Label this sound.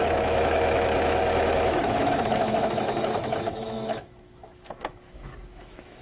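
sewing machine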